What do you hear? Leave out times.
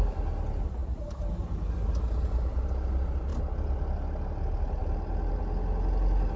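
Engine and road rumble inside the cab of a moving cab-over truck.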